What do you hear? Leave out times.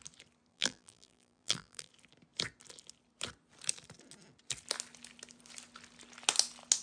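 Clear crunchy slime packed with clear and teal plastic pieces being worked by hand.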